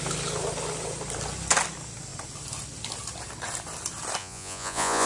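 A low engine hum fades out about two seconds in. Then come a sharp click and a few light knocks as plastic toy trucks and a toy excavator are handled and set down on dirt.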